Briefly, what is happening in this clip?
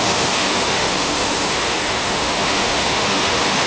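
Paper-making machine running at its reel end, where the paper web is wound onto a large roll: a steady, even noise from the machine's rollers and drives, with a faint low hum underneath and no change throughout.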